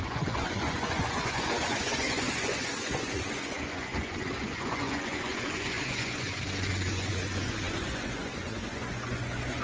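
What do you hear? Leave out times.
Cars driving on a slush-covered road: tyres hissing through the wet snow, with an engine hum as a car passes.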